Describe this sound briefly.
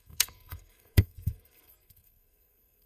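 Scattered clicks, knocks and short scrapes of plastic from handling an HP laptop: it is turned over and its bottom service cover is pried and lifted off.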